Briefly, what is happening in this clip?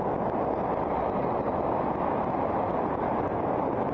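Steady rush of wind over the microphone of a riding cyclist's camera, mixed with road and traffic noise from passing cars.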